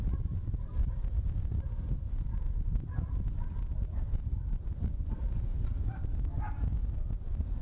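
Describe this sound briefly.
Wind buffeting the microphone, a steady low rumble, with leaves rustling close by.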